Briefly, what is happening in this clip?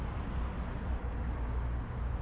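Busy avenue traffic: a steady rumble of cars and other motor vehicles driving past.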